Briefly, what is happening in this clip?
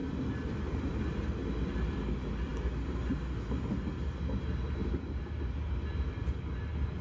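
A train rolling past on the rails.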